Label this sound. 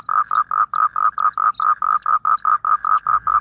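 frog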